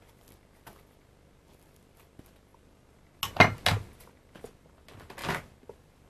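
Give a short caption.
Table knife and butter dish clinking while a bread roll is buttered.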